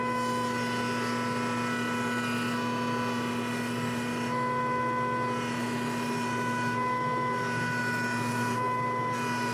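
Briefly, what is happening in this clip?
Ridgid 6-inch benchtop jointer running, a steady hum with a high whine above it, while a clamped ash board is fed along the bed to joint its edge square to the face.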